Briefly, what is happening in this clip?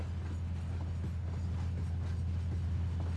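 Freight wagons rolling past with wheel clatter over rail joints, over the steady low drone of the pusher locomotive's 10D100 two-stroke opposed-piston diesel working under load at the rear of the train. The engine drone grows slowly louder as the pusher approaches.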